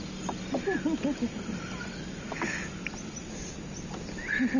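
Riverside tropical-forest ambience: a steady high insect drone, with two short runs of quick low calls, about a second in and louder near the end.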